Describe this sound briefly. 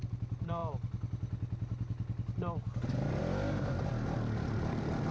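Polaris Sportsman ATV engine revved up and down again and again while the quad is stuck in snow.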